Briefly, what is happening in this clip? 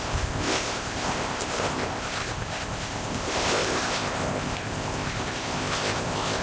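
Tour boat underway on open water: its engine hums steadily beneath wind buffeting the microphone and water rushing past the hull.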